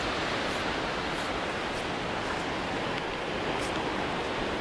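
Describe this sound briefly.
Steady rushing water with no let-up.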